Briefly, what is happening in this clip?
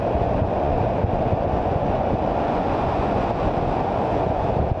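Wind rushing over the microphone of a GoPro mounted on a flying hang glider's wing.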